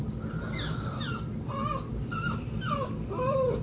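Small fluffy white dog whimpering in a string of short, high whines, two or three a second, unhappy at being held between her owner's legs.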